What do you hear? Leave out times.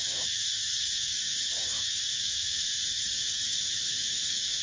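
Steady, loud drone of insects in tropical woodland.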